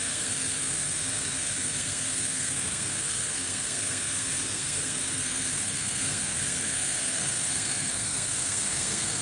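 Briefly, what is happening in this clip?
Plastic recycling pelletizing line running: a steady mechanical hum under a loud airy hiss.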